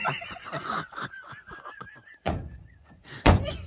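A memory foam pillow frozen hard in winter cold being struck against something: several knocks, ending with three loud, heavy thuds about half a second to a second apart.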